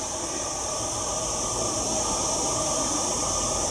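Steady, even hiss of the recording's background noise, with no distinct sound over it.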